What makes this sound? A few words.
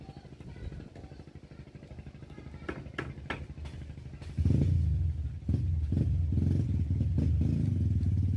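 engine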